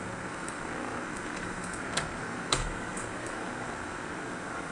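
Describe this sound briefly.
Scattered light clicks of computer keyboard keys and a mouse.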